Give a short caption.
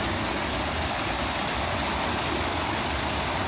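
Steady rushing of muddy floodwater pouring across a road crossing and spilling over its edge into foaming water below.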